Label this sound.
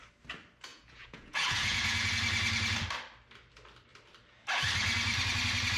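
scooter starter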